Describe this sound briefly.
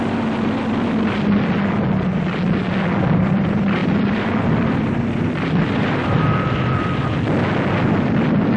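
Droning engine of a piston-engined propeller warplane.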